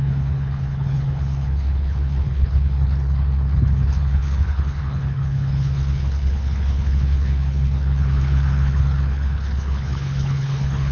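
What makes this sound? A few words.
motor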